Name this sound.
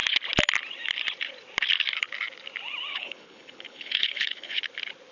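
underwater clicking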